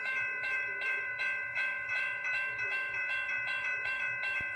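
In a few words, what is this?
crossing bell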